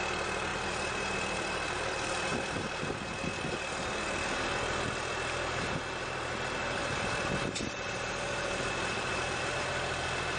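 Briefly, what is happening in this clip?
CASE W20C wheel loader's diesel engine running steadily at idle, with a steady high whine over it while the loader arm and bucket are worked through the hydraulics.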